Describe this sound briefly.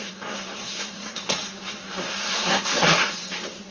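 Irregular rustling, scraping and light knocks as a boxed PC case and its packaging are handled, over a steady low hum.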